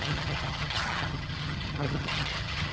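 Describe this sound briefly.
Wind buffeting the microphone as the skier moves downhill.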